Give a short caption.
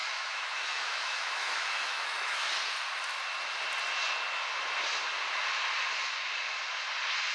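Antonov An-124's four Progress D-18T turbofan engines running at high power through the takeoff run: a loud, steady jet noise with whining tones.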